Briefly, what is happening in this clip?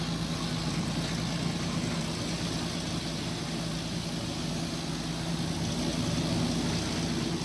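Tractor diesel engine running steadily under load while driving a rear-mounted straw chopper whose spinning rotor shreds dry crop stubble: a continuous engine drone with a dense hiss of chopping over it.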